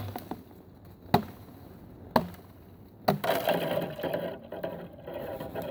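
A 1060 carbon steel katana chopping into saplings and brush: four sharp strikes about a second apart. After the last strike comes a few seconds of continuous noise.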